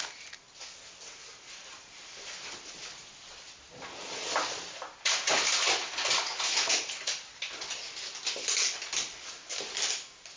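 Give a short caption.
Plastic parts bags crinkling and rustling as they are handled, with sharp crackles.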